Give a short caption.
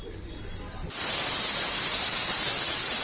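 Aluminium pressure cooker's weighted valve whistling, steam hissing out at a high pitch as the cooker reaches pressure.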